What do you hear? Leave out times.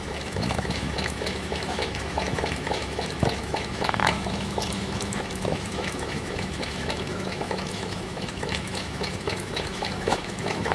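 Cat lapping water from inside a ball-shaped floor vase: faint, quick wet clicks of the tongue.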